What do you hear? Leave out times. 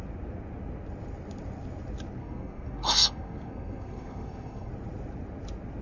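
Short hissing draws of breath as a man pulls on two blunts held together in his mouth.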